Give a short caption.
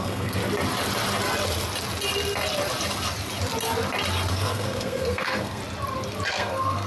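Chopped onion sizzling in hot oil in a steel karai, stirred with a spatula that scrapes and clicks against the pan several times.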